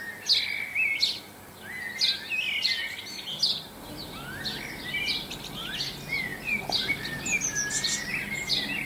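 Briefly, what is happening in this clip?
Small garden songbirds chirping and twittering, a busy run of short calls and quick rising and falling notes.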